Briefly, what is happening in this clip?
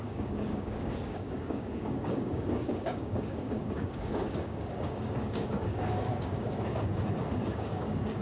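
Alishan Forest Railway train running through the forest, with steady rolling noise and the clatter of its wheels on the narrow-gauge track.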